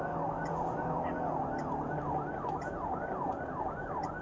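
Police siren in yelp mode, rising and falling about three times a second, heard from inside a moving patrol car over engine and road noise.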